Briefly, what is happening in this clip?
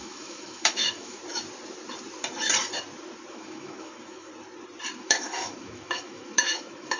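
Steel spoon scraping and tapping against a non-stick frying pan as fried green peas are scooped out into a cup, in irregular clusters of clicks and scrapes over a steady low hum.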